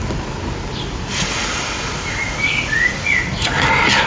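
Small birds chirping in the background in short rising and falling chirps. About a second and a half in a faint steady hiss joins them, and near the end a few light clicks and knocks come from handling the work on the bench.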